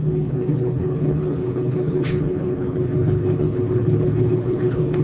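Steady cabin hum of an Airbus A319 parked at the gate before engine start, a low drone with a few constant tones from the aircraft's air-conditioning and ventilation. A short hiss comes about two seconds in.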